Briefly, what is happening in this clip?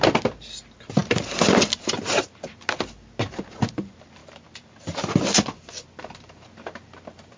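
Trading card packaging being torn open and handled: irregular bursts of tearing and crinkling wrapper and cardboard, with short pauses between.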